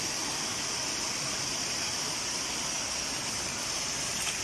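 Steady rush of water flowing in a concrete drain, with a steady high-pitched hiss over it.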